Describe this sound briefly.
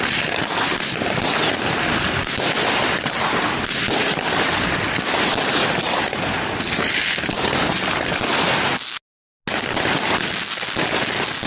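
Fireworks crackling and banging without a break, many shots going off at once.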